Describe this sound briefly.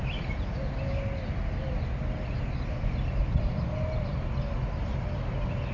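Birds calling now and then in short calls and chirps over a steady low rumble.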